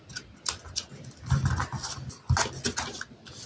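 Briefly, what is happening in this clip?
Hands pressing and smoothing a glued paper panel onto a card.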